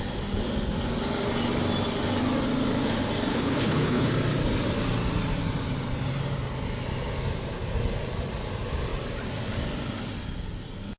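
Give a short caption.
Four-wheel-drive engines revving under load while driving through soft desert sand.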